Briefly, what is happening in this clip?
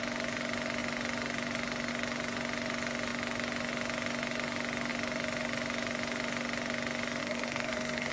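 Film projector running.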